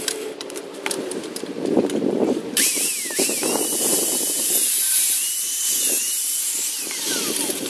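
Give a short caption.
Angle grinder running against the steel frame, its high whine dipping in pitch and recovering over and over as it is pressed on and eased off.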